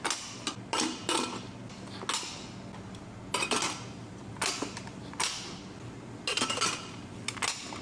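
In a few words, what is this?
kitchenware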